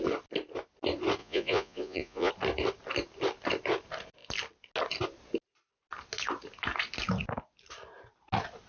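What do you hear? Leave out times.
A person biting and chewing a small tart, its pastry crust crunching, in dense runs of short crunches broken by a few brief pauses.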